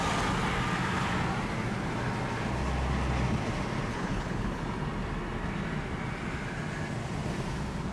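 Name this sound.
car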